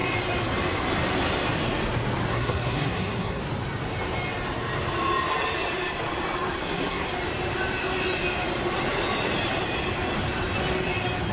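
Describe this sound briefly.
Double-stack intermodal freight cars rolling past close by: a steady rumble and clatter of steel wheels on the rails.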